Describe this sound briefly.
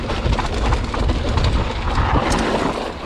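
Mountain bike riding down a trail.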